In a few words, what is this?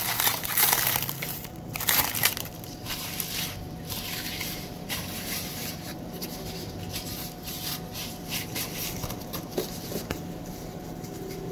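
cling film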